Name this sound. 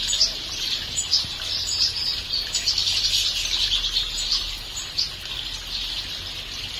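goldfinch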